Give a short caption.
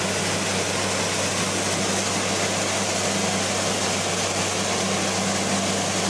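Truck-mounted water-well drilling rig running steadily while water is blown out of the borehole: a constant low engine drone under a loud, even hiss of spraying and gushing water.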